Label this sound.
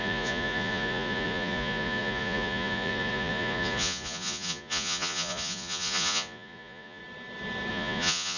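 MIG welder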